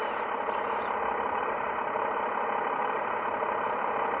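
Simulated heavy diesel engine idling steadily from the sound system of a 1/14 scale RC wheel loader (Kabolite K988, a CAT 988K replica).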